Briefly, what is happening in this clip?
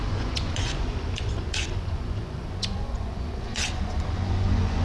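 Eating sounds: a metal spoon and fork clicking on a plate of rice and mouth clicks while chewing, about eight short, sharp clicks spread out.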